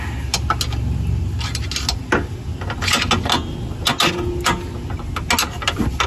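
Sharp metallic clicks and clinks of a hex key working a bolt into a car's lower suspension arm, about ten of them, coming thicker in the second half.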